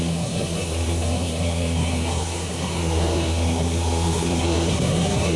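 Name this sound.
track loader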